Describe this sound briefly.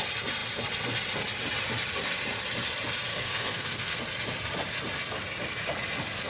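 China Railways QJ class 2-10-2 steam locomotive passing with a train of coal hoppers, giving a steady loud hiss of steam.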